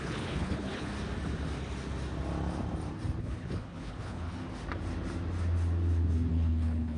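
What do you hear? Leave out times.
Roadside traffic.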